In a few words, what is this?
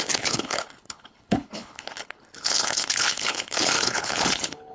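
card pack wrapper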